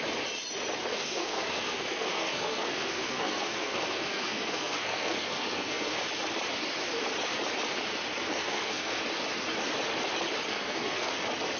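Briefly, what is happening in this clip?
Freight cars (tank cars and hoppers) rolling steadily past over a grade crossing, their wheels clattering on the rails.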